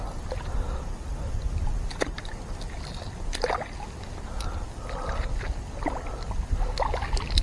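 Water lapping and sloshing around a kayak, with a few small knocks and clicks from handling on board, over a steady low rumble.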